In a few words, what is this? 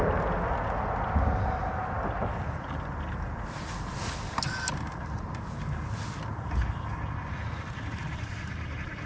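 vehicle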